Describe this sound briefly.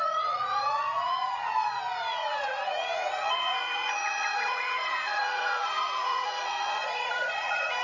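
Several fire engine sirens sounding together as the trucks pass in a column: a slow rising-and-falling wail, fast sweeping yelps and a stepped two-tone hi-lo pattern overlap.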